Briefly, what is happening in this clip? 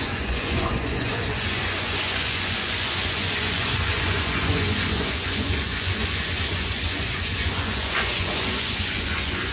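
Handheld shower head spraying water steadily into a bathtub, onto a large dog being bathed.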